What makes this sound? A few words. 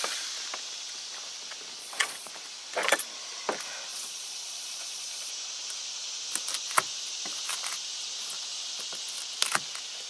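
power drill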